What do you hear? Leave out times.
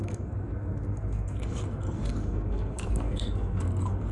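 Close-miked chewing of grilled chicken and fries, a run of wet mouth clicks and smacks.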